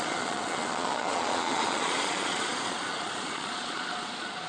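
JR Hokkaido 733 series electric train, two sets coupled, running slowly into a station platform. The running noise slowly fades as the train slows to a stop.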